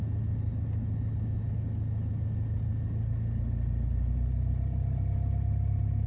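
Cessna 172's piston engine and propeller droning steadily at low taxi power, heard from inside the cabin. The drone grows a little fuller about three and a half seconds in.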